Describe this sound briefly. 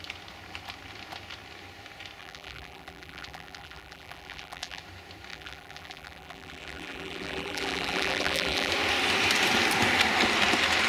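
Bachmann OO-gauge model of the Tornado steam locomotive pulling carriages along the track, its motor and wheels giving a steady running whirr with light clicking. It runs smoothly with no squeak on freshly cleaned and oiled wheels.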